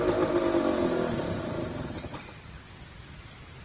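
Off-road motorbike engine running low with a slightly falling pitch, fading and dying away about two and a half seconds in, with the bike down on its side after a failed hill climb.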